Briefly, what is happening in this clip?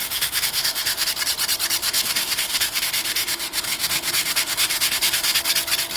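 Fresh ginger root being grated on a plastic grater.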